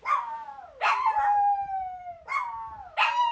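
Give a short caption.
Shih Tzus howling, about a dozen yowling calls that each slide down in pitch.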